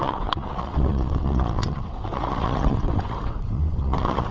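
Mountain bike rolling fast down a dirt jump run-in: steady wind rush over the microphone and tyre noise on dirt, with a couple of sharp clicks from the bike.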